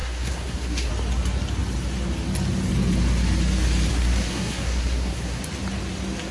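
Loud, steady low rumble of outdoor city noise on a rainy night. It swells, with a hiss rising over it, about two and a half to four and a half seconds in, then eases off.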